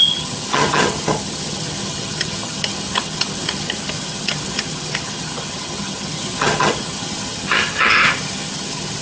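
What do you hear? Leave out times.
Spoons knocking and scraping in a stainless steel pan of browned ground beef and against a glass measuring cup as ketchup is spooned in and stirred.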